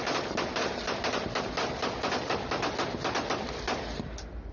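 Several INSAS 5.56 mm rifles firing together in a ragged volley, many shots a second overlapping one another. The firing thins out and stops about four seconds in, after a last few shots.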